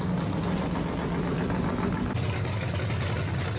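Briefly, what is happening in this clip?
Drag-racing V8 engines idling loudly in the pits, one car after another.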